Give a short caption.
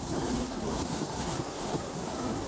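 Sea waves breaking and surging against a rocky shore: a loud, continuous wash of surf and spray that swells and eases as each wave hits the rocks.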